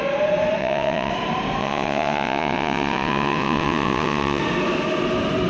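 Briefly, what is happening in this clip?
A Seoul Subway Line 7 electric train pulls out behind platform screen doors.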